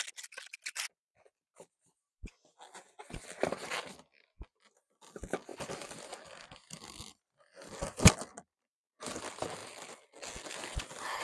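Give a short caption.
Latex balloons being handled and twisted by hand, rubbing and crinkling against each other.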